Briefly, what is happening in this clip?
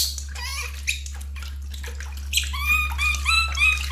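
Water splashing and pouring in a metal basin as a baby monkey is bathed.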